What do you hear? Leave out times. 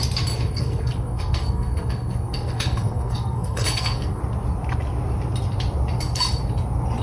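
Small metal hand tools and parts clinking and clicking irregularly, many light knocks spread through the whole stretch, over a steady low hum.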